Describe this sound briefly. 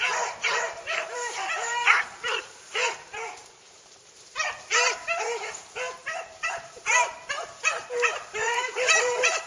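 A pack of beagles baying as they run a track, several voices overlapping in a continuous chorus of cries.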